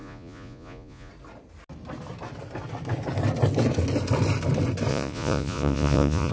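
Hand-milking a cow: rapid, rhythmic jets of milk squirting into a metal pail already frothy with milk. The sound gets louder about one and a half seconds in, with a low rumble underneath.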